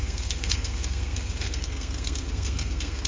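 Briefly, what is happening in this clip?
Fried rice sizzling in a non-stick wok.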